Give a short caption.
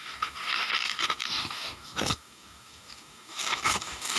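Irregular crunching and rustling of footsteps on loose pebbly ground, with a few sharp clicks.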